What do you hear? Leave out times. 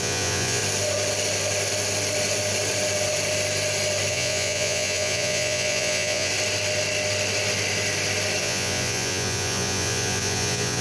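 Mini CNC wood-turning lathe running: the spindle motor whines steadily while the cutter shaves softwood into a sphere.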